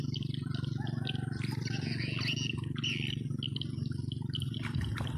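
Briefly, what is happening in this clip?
Open-air rice-field ambience: a steady low rumble under irregular high chirping calls of small animals.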